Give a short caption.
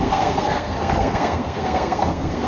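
Indian Railways express train passing at speed close by.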